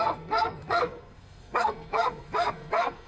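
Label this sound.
cat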